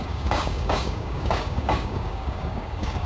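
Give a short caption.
Express passenger train coaches rolling past close by.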